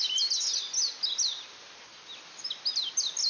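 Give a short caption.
Small songbirds singing and chirping in quick trills and twitters, phrase after phrase.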